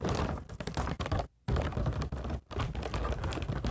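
Stiff clear plastic doll packaging being handled as the doll is worked out of its box: irregular crinkling with quick clicks and knocks of plastic.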